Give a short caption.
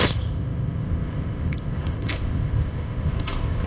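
Small steel gears and their shaft from a 1920s Monroe mechanical calculator clinking together as they are handled and knocked.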